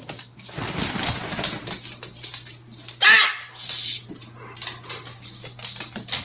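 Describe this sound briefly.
A white cockatoo's claws clicking and scrabbling on a wooden floor.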